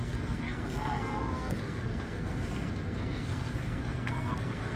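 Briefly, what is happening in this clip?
Steady low rumble of wind buffeting the microphone, with faint distant voices and brief shouts from people skating on an outdoor rink.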